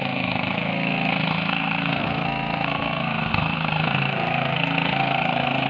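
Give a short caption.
Riding lawn mower's small engine running steadily as the mower drives across the grass, its pitch wavering a little.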